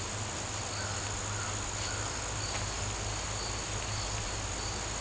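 Insects trilling steadily in a constant high-pitched buzz, with a fainter chirp repeating about twice a second, over a steady low rumble.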